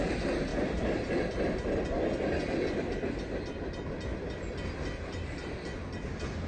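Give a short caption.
Union Pacific freight train's cars rolling steadily past at low speed, wheels clattering over the rail joints: refrigerated boxcars.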